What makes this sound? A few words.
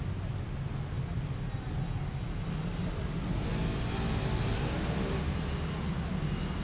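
street traffic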